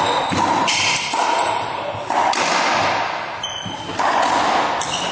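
Racquetball rally: the hollow rubber ball cracks off racquet strings and smacks the court walls again and again, every hit ringing with a long echo in the enclosed court.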